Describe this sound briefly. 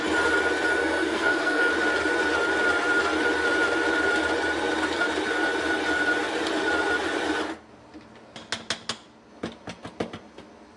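Coffee beans poured rattling into a plastic hopper.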